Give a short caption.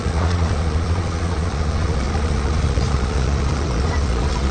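Heavy diesel earthmoving machine running steadily, a continuous deep engine drone.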